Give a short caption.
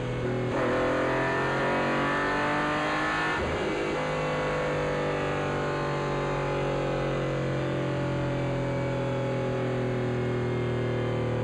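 Honda NSX's 3.2-litre V6 running under load, heard from inside the engine compartment under the rear glass hatch.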